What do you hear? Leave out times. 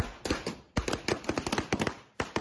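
A string of firecrackers going off.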